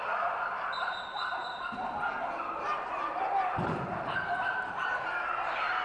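Excited dogs barking at flyball racing over the chatter and calls of a crowd of people, with a single thump about three and a half seconds in.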